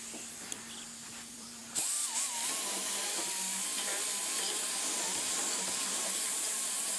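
Die grinder with a burr bit starting up about two seconds in and then running steadily as a hiss with a whine that wavers slightly, grinding out old plastic weld to ream the hole for a hot tub's jet receptacle.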